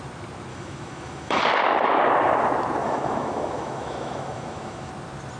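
A single rifle shot from a Barrett MRAD MK22 chambered in .300 Norma Magnum, about a second in. The report echoes and dies away over about three seconds.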